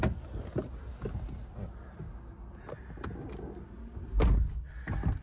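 Small knocks and rustles of someone settling into a car's driver's seat, then the Toyota GR Yaris's driver's door shutting with a heavy thump nearly four and a half seconds in.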